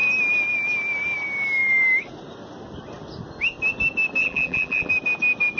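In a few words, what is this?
whistle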